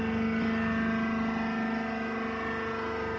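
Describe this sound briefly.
Rice husk baler machine running with a steady drone made of several held tones.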